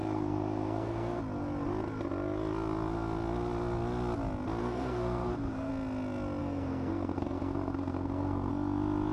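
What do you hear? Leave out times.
Honda XLX 250R's single-cylinder four-stroke engine pulling the bike along a dirt track, its note rising and falling as the throttle is worked.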